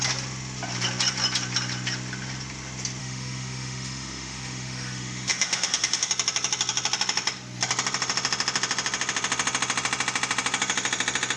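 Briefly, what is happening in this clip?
Hydraulic breaker on a Takeuchi mini excavator hammering concrete, a rapid continuous rattle over the drone of the machine's diesel engine.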